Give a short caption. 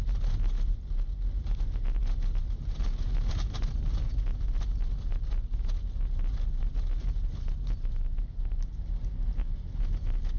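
Car driving over snow-covered road, heard from inside the cabin: a steady low engine and road rumble with some wind noise.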